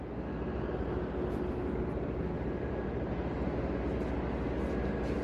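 Compressed air rushing steadily out of an air line, used to blow through a cleaned gate valve and test the air supply. It gets a little louder about half a second in, over a steady low hum.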